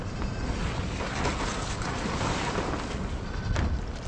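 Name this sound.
sheep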